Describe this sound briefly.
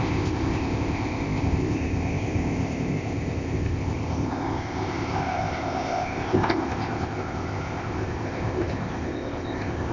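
Diesel engines running steadily: a Massey Ferguson tractor pulling a trolley loaded with soil, and a Daewoo wheeled excavator working.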